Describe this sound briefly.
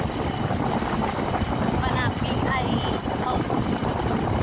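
Engine and road noise of a vehicle driving steadily along a concrete road, with wind buffeting the microphone.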